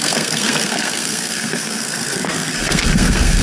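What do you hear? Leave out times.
Mountain bike rolling down a trail, with scattered clicks and rattles from the bike.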